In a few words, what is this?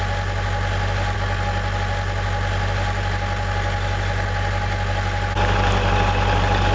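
engine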